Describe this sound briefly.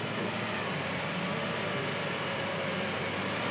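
Mahindra Bolero pickup's diesel engine running steadily with a low hum as the truck pulls slowly through deep mud.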